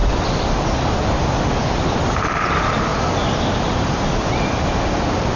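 Steady faint outdoor background hiss with a few faint distant chirps. About two seconds in, one short pulsed croak: a frog calling from the pond.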